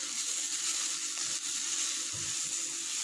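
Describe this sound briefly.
Chopped onions, tomatoes and ground spices sizzling steadily in oil in a nonstick kadai while a wooden spatula stirs them.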